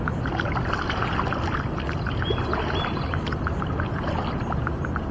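Lake water lapping and splashing against a kayak hull, a steady wash scattered with many small clicks and ticks, over a low rumble of wind on the microphone.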